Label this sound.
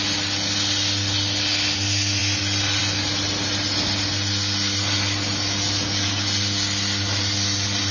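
plasma cutter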